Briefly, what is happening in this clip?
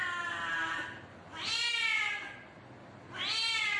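Cat yowling a mating call.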